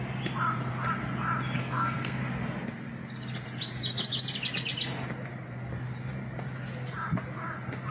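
Birds calling: a crow caws four times in quick succession about a second in and again near the end, and a songbird sings a fast descending run of high notes in the middle. A steady low hum runs underneath, and there is a single thump near the end.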